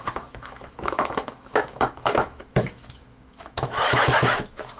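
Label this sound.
foil wrapper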